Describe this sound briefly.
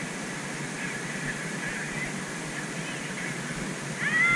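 Geese honking: a run of short arched calls.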